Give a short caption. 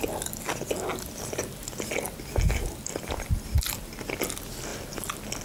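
Close-up mouth sounds of a person chewing a bite of salmon Philadelphia sushi roll: many small wet clicks and smacks.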